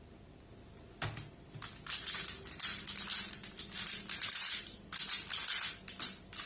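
3x3 speedcube being turned at full speed in a timed solve: a fast, dense run of plastic clicking and clacking from the layers snapping round, starting about one and a half seconds in after a single soft knock.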